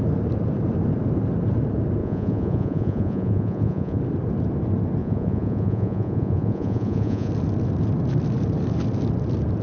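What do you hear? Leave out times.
Steady rushing cabin noise inside a Boeing 777-300ER airliner.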